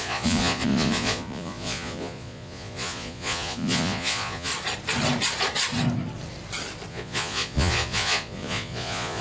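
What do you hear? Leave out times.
Wire whisk beating a thick gram-flour and spice batter in a stainless steel bowl: rapid, continuous scraping strokes against the metal.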